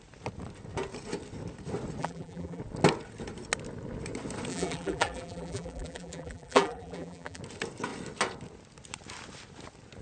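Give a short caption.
Camp cooking gear being handled.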